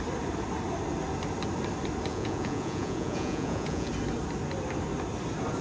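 Steady low roar of a gas stove burner under a pot. Light clicks of long wooden chopsticks against the aluminium pot sound as noodles are stirred and lifted from the broth.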